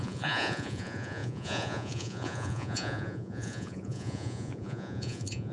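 A short, loud gasp of breath about half a second in, from an angler straining to fight a hooked sturgeon. After it come a few faint clicks over a steady low hum.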